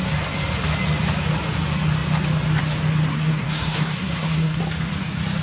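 An engine running steadily nearby: a low, even hum, with a brief hiss about four seconds in.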